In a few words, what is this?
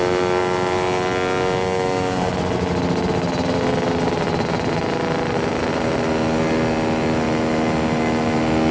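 scooter engine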